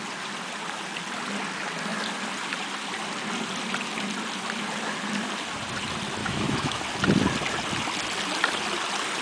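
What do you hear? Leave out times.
Muddy rainwater runoff rushing down a lane in a shallow sheet, a steady rush of flowing water.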